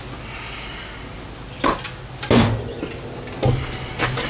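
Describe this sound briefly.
Scattered sharp wooden knocks and clatter from loose 2x4 boards and a wooden lever pressed against a motorcycle tire to break its bead off the rim.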